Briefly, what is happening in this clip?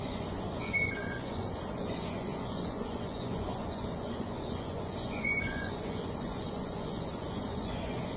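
Outdoor ambience of insects trilling steadily.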